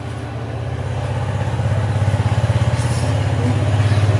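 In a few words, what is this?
kitten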